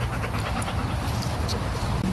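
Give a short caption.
Husky panting close to the microphone, in quick even breaths.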